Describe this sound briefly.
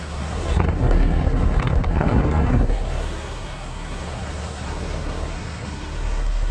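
A 2019 Bryant Legacy Line heat pump's outdoor unit running in cooling mode: a steady hum from the compressor and condenser fan.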